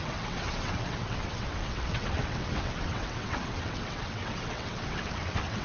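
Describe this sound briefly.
Heavy rain pouring steadily.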